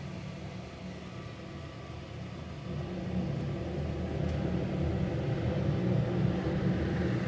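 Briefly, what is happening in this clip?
Pyrolysis wood-gas boiler burning hard.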